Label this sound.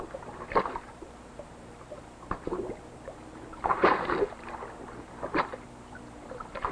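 water splashing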